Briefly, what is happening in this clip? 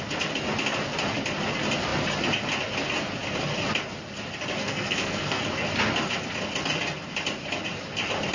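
Industrial shredding machine running.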